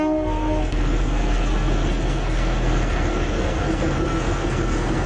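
Narrow-gauge Kalka–Shimla diesel locomotive pulling into the station close by. Its multi-tone horn sounds until about a second in, then the loud, steady rumble of the locomotive and train rolling past.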